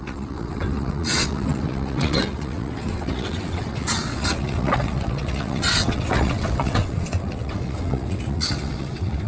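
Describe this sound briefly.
Baldwin narrow-gauge steam locomotive at work.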